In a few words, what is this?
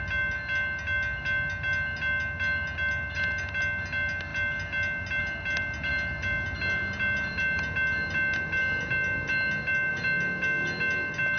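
railroad bell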